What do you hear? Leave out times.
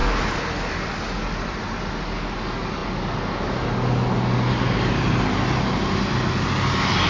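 Road traffic passing close by: several vehicles go by one after another, their engine and tyre noise swelling and fading.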